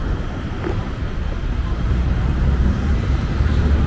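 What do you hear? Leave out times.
City street traffic: a steady rumble of passing cars.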